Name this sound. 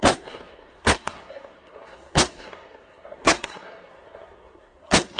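rifle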